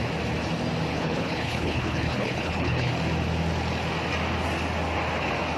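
A motor vehicle engine idling steadily, a low even hum.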